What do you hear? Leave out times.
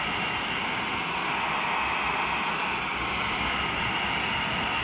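Electric heat gun running steadily.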